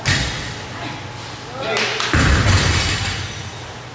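A loaded barbell with rubber bumper plates coming down onto a rubber gym floor after deadlifts. There are two heavy thuds, one just after the start and a louder, longer one about two seconds later.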